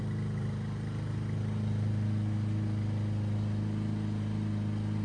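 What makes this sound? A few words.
motor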